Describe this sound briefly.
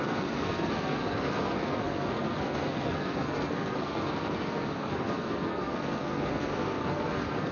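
Motorcycle cruising steadily at highway speed: an even engine drone under a constant rush of wind and road noise.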